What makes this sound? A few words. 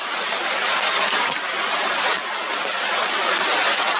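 rain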